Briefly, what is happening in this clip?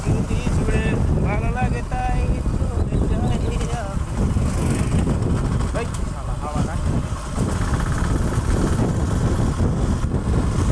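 Yamaha motorcycle riding at low speed, its engine running under heavy wind buffeting on the microphone.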